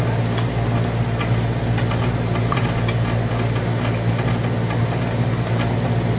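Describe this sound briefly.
A steady low hum throughout, under faint, scattered clicks and taps from someone eating roast chicken with the hands off a plate.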